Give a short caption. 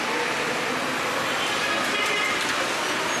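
City street traffic noise: a steady hum of passing vehicles.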